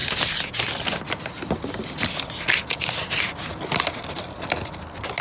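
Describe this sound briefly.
A piece of paper is scraped and rubbed along the joint between a new maple pinblock and the cast-iron plate of a grand piano, in repeated spells of rustling with short pauses. The paper will not slip into the joint, which is the sign that the block sits in solid contact with the plate.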